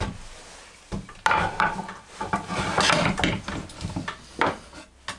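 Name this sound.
rasp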